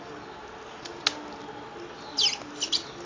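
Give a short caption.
A plastic squeeze bottle of diesel being squeezed to squirt a stream onto a motorcycle's drive chain and front sprocket. Scattered small plastic clicks and squeaks are heard.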